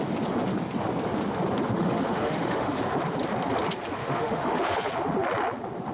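Wind buffeting the microphone on a small open boat at sea, a steady rushing noise full of crackling water splashes, with a brighter hiss about four and a half seconds in.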